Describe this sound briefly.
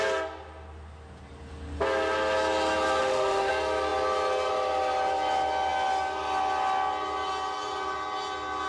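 CSX diesel freight locomotive's multi-note air horn sounding a series of blasts for a grade crossing.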